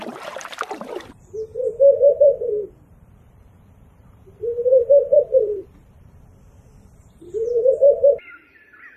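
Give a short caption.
A run of different bird calls: thin whistled calls with three sharp strokes, a loud noisy burst.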